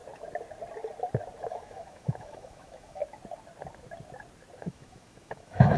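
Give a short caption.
Muffled underwater gurgling and rumbling with scattered knocks, as heard by a camera in a waterproof housing moving through river water. The sound comes in irregular bursts.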